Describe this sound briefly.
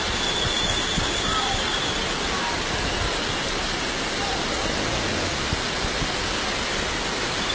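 Heavy rain falling on the street, a steady hiss with no breaks.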